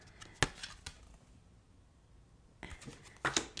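Tarot cards being handled and laid down on a table: a sharp click about half a second in, then quiet, then a quick cluster of clicks and taps near the end as the cards are set down.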